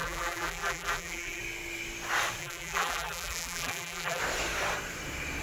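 Water spraying from a garden hose nozzle onto leafy plants: a steady hiss that swells and dips unevenly as the spray sweeps across the leaves.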